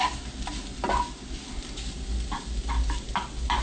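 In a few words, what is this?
frying pan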